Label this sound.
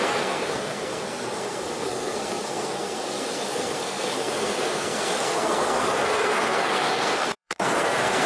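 sea waves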